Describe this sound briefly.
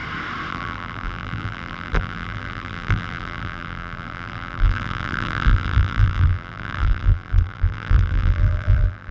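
Go-kart running at speed, its tone rising and falling with the throttle through the corners.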